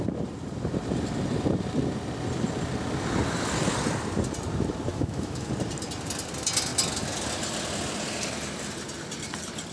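Steady engine and road noise from a vehicle travelling along a road. The noise eases off over the last few seconds as the vehicle slows.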